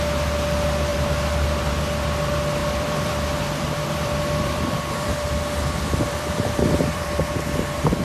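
A passenger boat's engine running at a steady cruise: a low drone with a constant whine above it, over the wash of the wake. Wind buffets the microphone in irregular gusts toward the end.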